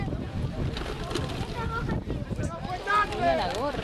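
Wind buffeting the microphone in a steady low rumble, with players shouting across a rugby pitch; a longer wavering shout about three seconds in is the loudest sound.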